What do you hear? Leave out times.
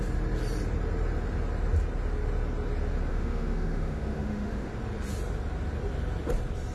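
Detroit Diesel Series 50 diesel engine of a 1995 New Flyer D40LF transit bus, heard from inside the passenger cabin.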